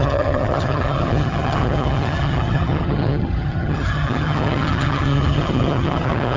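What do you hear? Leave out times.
2019 Sur-Ron X electric dirt bike ridden fast over a rocky gravel trail: a steady rush of wind on the microphone and tyre and chassis rumble with scattered sharp knocks from rocks.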